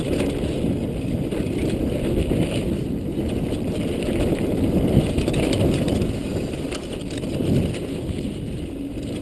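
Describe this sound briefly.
Mountain bike descending a dirt singletrack: steady wind buffeting and knobby-tyre rumble on a chest-mounted GoPro, with frequent knocks and rattles from the bike over bumps and roots.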